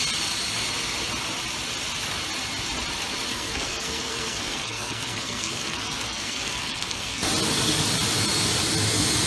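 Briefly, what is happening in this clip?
Z-gauge model train running along the track: a high, hissing whine of its tiny motor and wheels on the rails. It swells as the train passes close.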